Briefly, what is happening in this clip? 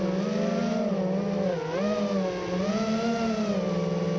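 FPV quadcopter motors and propellers whining steadily, the pitch wavering up and down with the throttle.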